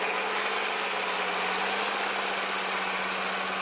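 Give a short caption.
John Deere 8410 tractor's six-cylinder diesel engine working under heavy load, pulling a three-bottom plough through heavy, wet soil: a steady, deep, even-pitched drone.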